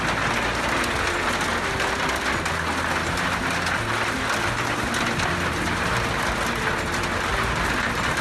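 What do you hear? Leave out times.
Steady rain falling.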